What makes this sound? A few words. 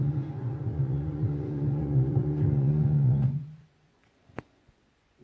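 television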